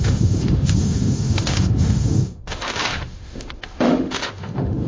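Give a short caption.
Wind buffeting the microphone in a steady low rumble, with large paper stencil sheets rustling and crackling as they are handled.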